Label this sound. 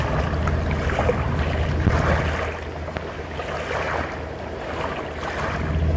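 waves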